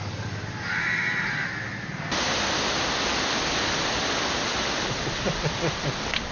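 A single bird call about half a second in over a low hum, then, after a sudden change, a steady outdoor hiss.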